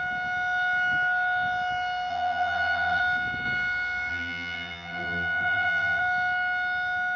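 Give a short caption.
Federal Signal 2001-SRN electromechanical outdoor warning siren sounding one loud, steady tone with its overtones.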